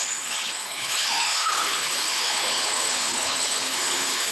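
Small electric indoor RC airplanes' motors and propellers whining as they fly, the pitch shifting as the throttle changes and the planes pass.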